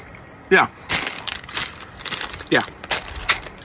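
Plastic bag of jelly beans crinkling and crackling as it is handled and stood up, a dense run of sharp crinkles lasting about two and a half seconds.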